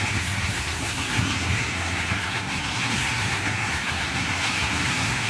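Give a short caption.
Freight train hauled by an ET22 electric locomotive running past, its wagons' wheels making a steady, loud noise on the rails throughout.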